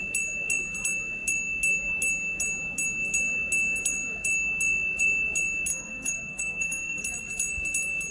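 Small hand-held puja bell rung without pause during a lamp-waving worship rite: a bright ringing tone renewed by clapper strikes about three times a second.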